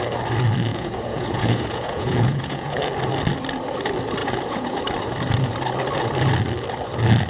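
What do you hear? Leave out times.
A Plarail battery-powered toy train's small electric motor and gearbox running steadily as its plastic wheels roll along plastic track, heard up close from the camera riding on the train, with a low hum that comes and goes and occasional short clicks.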